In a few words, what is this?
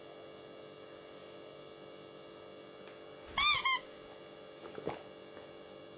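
squeak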